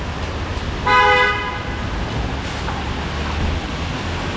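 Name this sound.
car horn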